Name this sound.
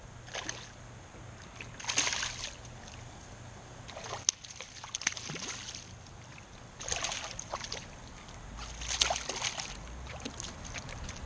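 fish splash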